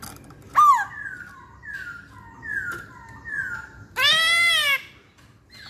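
A caged black-throated laughingthrush singing: a sharp whistled note, then a run of four falling whistles, then one loud, harsh, drawn-out call near the end.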